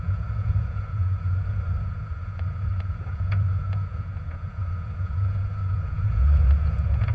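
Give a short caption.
Jeep TJ engine running at low revs while crawling over rocks, heard through a hood-mounted camera as a low, uneven rumble with a faint steady whine above it. There are occasional knocks.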